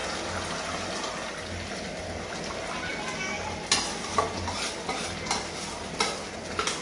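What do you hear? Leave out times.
Food sizzling in a clay pot over a gas burner.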